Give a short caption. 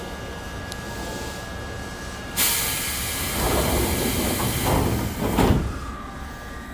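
Pneumatic sliding doors of an Odakyu 1000-series commuter car working at a station stop.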